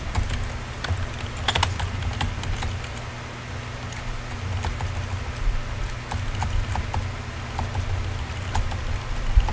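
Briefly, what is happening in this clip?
Typing on a computer keyboard: irregular, quick key clicks, over a steady low hum.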